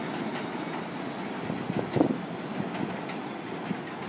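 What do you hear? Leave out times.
R160B Siemens subway train pulling out and accelerating away.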